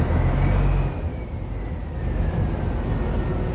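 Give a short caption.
Boat engine running steadily, with a thin high whine that slowly rises and falls over the half-minute.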